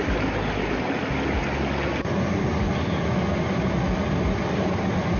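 Steady rushing of a rocky mountain stream, water running over boulders and small cascades; the sound shifts slightly in tone a little under halfway through.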